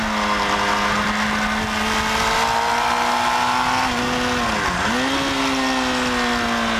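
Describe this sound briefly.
Kawasaki ZX-10R's inline-four engine heard from the rider's seat under hard riding on a track: its pitch climbs under acceleration and falls when braking for corners.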